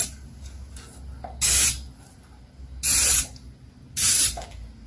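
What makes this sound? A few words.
spray can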